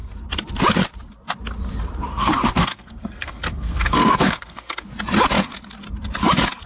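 Cordless impact wrench run in about six short bursts, a second or so apart, each a rising whine as the motor spins up. It is running the wheel planetary's bolts in, in a crisscross pattern, before they are torqued by hand.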